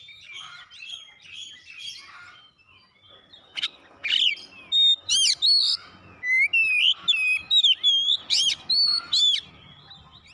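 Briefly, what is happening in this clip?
Oriental magpie-robin (kacer) singing: loud, varied whistled phrases of quick rising and falling notes and chirps, in bursts broken by short pauses.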